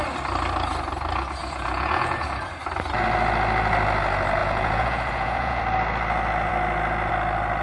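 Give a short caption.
Farm tractor diesel engines running under load while pulling cultivators through dry soil, with a wavering whine over the engine note.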